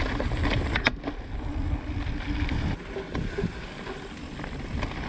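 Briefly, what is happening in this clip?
Mountain bike descending a dirt trail: wind buffeting the microphone over the rumble of the tyres, with frequent knocks and rattles as the bike rides over bumps.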